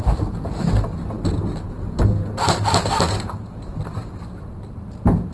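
Irregular knocks and thumps over a low rumble, a few seconds apart.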